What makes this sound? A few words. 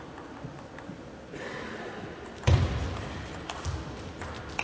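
table tennis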